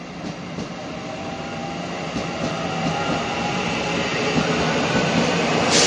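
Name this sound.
train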